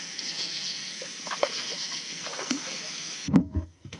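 A channel catfish being reeled to the boat: a steady hiss with faint ticks, then about three and a half seconds in a few loud, sudden splashes as the fish thrashes at the surface.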